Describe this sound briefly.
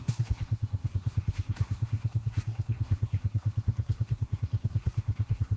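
Motorcycle engine running at low revs over rough trail.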